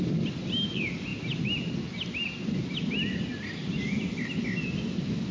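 A songbird sings a run of short, arching whistled notes over the low rumble of distant thunder.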